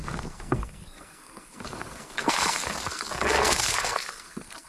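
Water splashing and sloshing beside a kayak as a hooked peacock bass (tucunaré) is fought at the surface, with a sharp knock about half a second in and the loudest splashing in the middle.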